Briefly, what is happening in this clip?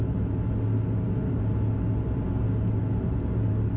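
Steady cabin drone of a Bombardier CRJ-200 in flight, its rear-mounted GE CF34 turbofans and the airflow making a constant low hum with faint steady tones over it.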